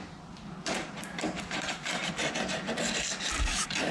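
Plastic card (a driver's licence) scraping and rubbing as it is worked through the narrow gap between a rear tyre's sidewall and the wheel-arch lip: a quiet, irregular run of short scratchy strokes starting about a second in. It is a clearance check, and the card only just skims through, so the wider tyre barely clears the guard lip.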